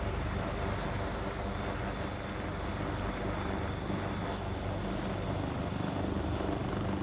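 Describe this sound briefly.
Twin-turbine firefighting helicopter running close by with its rotor turning: a steady high turbine whine over the rotor's rumble.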